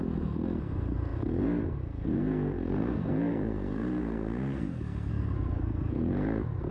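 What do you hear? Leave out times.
Yamaha YZ250FX dirt bike's 250 cc single-cylinder four-stroke engine being ridden hard off-road, its pitch rising and falling constantly with the throttle.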